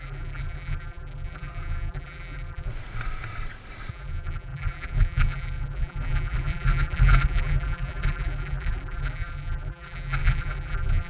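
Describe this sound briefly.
Mountain bike ridden fast down a dirt forest trail, heard from a helmet camera.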